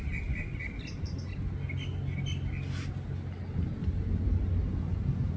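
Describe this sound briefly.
Steady low rumble of a four-engine Airbus A380 jetliner climbing out overhead.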